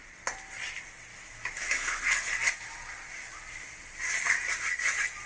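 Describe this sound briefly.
A spatula stirring a spice paste into fish frying in oil in a metal kadai, with the oil sizzling steadily. The spatula scrapes and knocks against the pan now and then.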